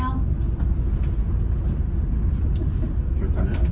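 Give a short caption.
Steady low rumble with a constant hum inside the moving aerial tram cabin.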